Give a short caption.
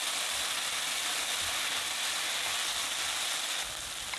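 Finely chopped onion and potato sizzling in oil in a nonstick pan while a silicone spatula stirs them.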